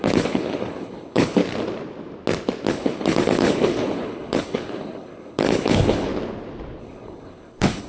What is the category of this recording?
Soundscapes > Urban